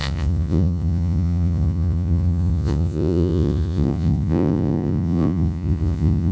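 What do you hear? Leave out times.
Off-road motorcycle engine running steadily while riding over rough, rocky ground, with frequent knocks and rattles from the bike jolting over the stones.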